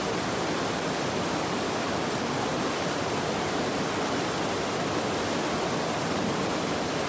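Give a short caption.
Fast glacial meltwater river rushing over rocks and around a boulder: a steady, even rush of white water with no breaks or changes.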